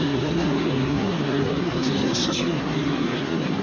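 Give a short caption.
Steady outdoor background noise with a faint hum that slowly rises in pitch.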